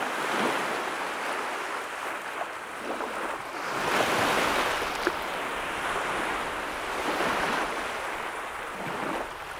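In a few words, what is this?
ocean waves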